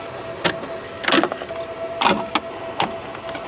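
Hands working the plastic and metal housing of a wall-mounted EP Cube battery-inverter unit: about half a dozen irregular sharp clicks and knocks, the loudest about a second and a half and two seconds in, over a faint steady high hum.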